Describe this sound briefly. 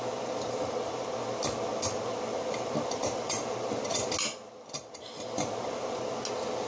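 A metal utensil scraping and chipping at a block of ice frozen in a metal bowl, with a steady scraping and frequent small knocks and clinks of metal on ice and metal.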